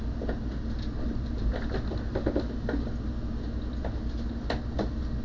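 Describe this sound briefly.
Scattered light clicks and knocks of hands handling hardware on a pegboard.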